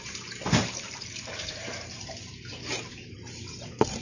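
Water trickling and splashing steadily in an indoor reptile pond fed by a small waterfall filter. A loud knock or splash comes about three-quarters of a second in, with a smaller one near the three-second mark.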